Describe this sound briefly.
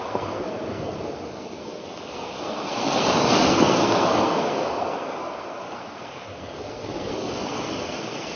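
Sea waves breaking and washing up a shingle beach.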